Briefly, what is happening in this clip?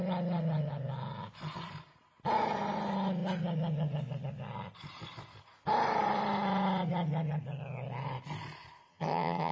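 A dog growling with bared teeth while its muzzle is handled.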